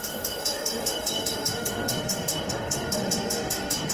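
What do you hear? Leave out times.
A rail vehicle running with a fast, even clicking beat over a steady high tone.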